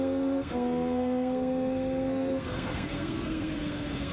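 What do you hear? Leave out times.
MV Agusta F3 675's three-cylinder engine under hard acceleration.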